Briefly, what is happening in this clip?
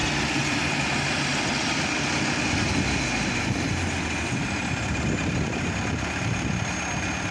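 Diesel engines of a tracked combine harvester and a Mahindra tractor running steadily at close range while the harvester unloads grain.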